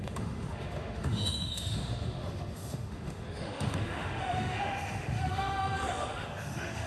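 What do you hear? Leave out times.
Basketball being dribbled on a hardwood gym floor, with sharp bounces, short high squeaks and players' voices ringing in a large hall.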